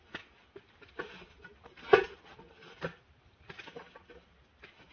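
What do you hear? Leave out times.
A cut steel pipe branch being shifted and set on a 12-inch pipe: scattered metal-on-metal knocks and scrapes.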